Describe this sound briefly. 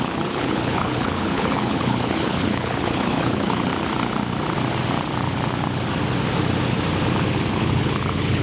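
Twin seven-cylinder radial engines of an Avro Anson running steadily at low power on the ground, propellers turning.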